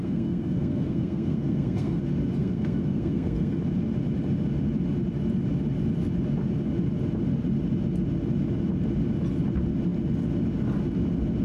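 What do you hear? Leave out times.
Cabin noise of a Boeing 737-800 taxiing: the steady hum of its CFM56 jet engines at idle over a low rumble from rolling along the taxiway.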